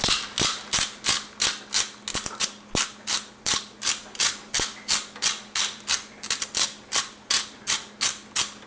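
Hand-twisted spice grinder grinding pepper seasoning: a steady run of sharp clicks, about three a second, stopping about eight and a half seconds in.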